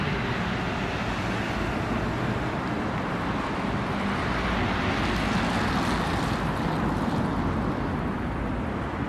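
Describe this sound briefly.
Steady road traffic noise from a busy multi-lane city road, swelling several times as vehicles pass.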